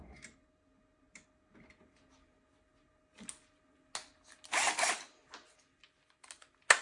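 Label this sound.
power drill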